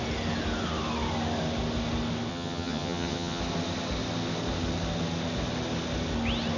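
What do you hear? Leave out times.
Vertical wind tunnel's fans driving a loud, steady rush of air up through the flight chamber.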